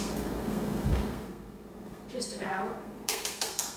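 Kitchen items being handled on a countertop: a sharp click at the start, a soft knock after about a second, and a quick run of clicks and taps near the end, over a steady low hum.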